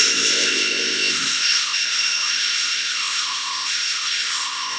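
Active VE52 electric pressure washer spraying a jet of water through its short gun onto a car's side to rinse off foam: a steady hiss with a thin high tone running through it.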